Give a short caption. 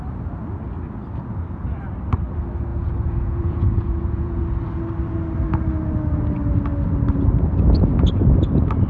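Outdoor basketball court sound.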